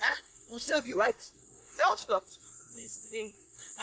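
Steady high-pitched drone of crickets, with a faint steady hum beneath it. Short bursts of voice break in three or four times.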